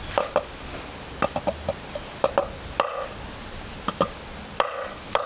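Stainless steel knife blade pressed down through thin metal wire on a bamboo cutting board: a string of about a dozen sharp, irregular clicks as the wire snaps under the edge and the blade meets the board.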